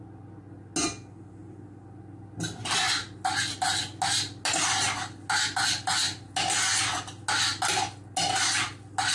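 A spoon scraping round the inside of a metal saucepan, stirring vegetable stock into dry couscous. One sharp clink comes about half a second in; from about two and a half seconds in there is a quick run of scrapes and knocks, two or three a second.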